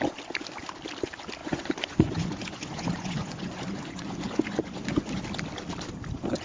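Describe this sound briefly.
Kayak paddle strokes through canal water: splashing and dripping off the blades, with scattered sharp clicks and knocks.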